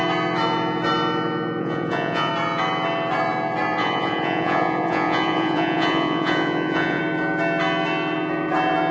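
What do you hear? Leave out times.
Ten-bell concerto in A, cast by Barigozzi in 1950, played from a baton keyboard in a traditional Bergamasque allegrezza.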